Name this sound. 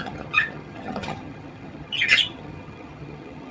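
budgerigar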